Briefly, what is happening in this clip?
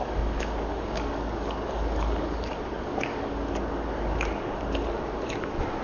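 A person chewing a mouthful of rice and mutton curry, with soft wet mouth clicks scattered irregularly.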